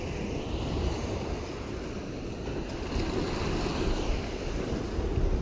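Wind rumbling and buffeting on the microphone over a steady rushing noise of water.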